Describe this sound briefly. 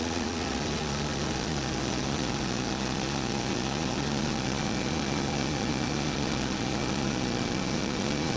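Cessna 172 Skyhawk's piston engine and propeller droning steadily, heard inside the cabin in flight.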